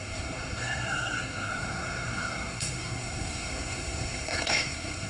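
A faint rooster crow lasting almost two seconds, starting about half a second in, followed by a sharp click and then a louder double knock near the end.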